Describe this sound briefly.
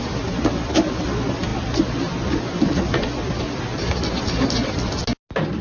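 A hamster nibbling a long green bean, small crisp clicks of chewing in quick succession.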